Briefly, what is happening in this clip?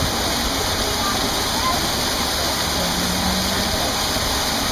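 Steady rush of running water.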